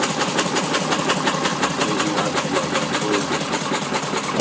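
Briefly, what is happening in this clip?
Industrial sewing machine.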